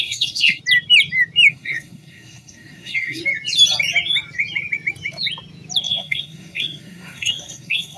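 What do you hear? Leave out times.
Male green leafbird (cucak ijo) singing: phrases of rapid, high chirps and trills broken by short pauses.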